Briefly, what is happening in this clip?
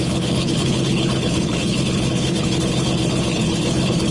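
Turbocharged Ford 4.6-litre two-valve V8 being started: the starter cranks briefly.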